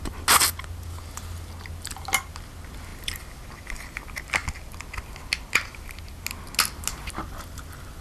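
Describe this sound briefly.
Close-miked chewing and wet mouth sounds of eating king crab meat dipped in Alfredo sauce, with clicking and crackling throughout.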